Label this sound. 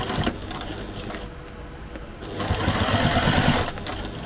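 sewing machine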